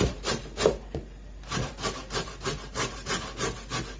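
A carrot being grated on a metal box grater, in quick, even rasping strokes, several a second, with a brief pause about a second in.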